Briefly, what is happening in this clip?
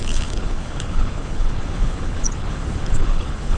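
Wind buffeting an outdoor action-camera microphone, a gusty low rumble that rises and falls, with faint short high chirps scattered through it.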